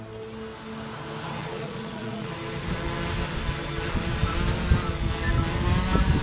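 A DJI F550 Flame Wheel-style hexacopter's six motors and propellers spinning up for takeoff, growing steadily louder as it lifts off. A gusty low rumble builds from about halfway through.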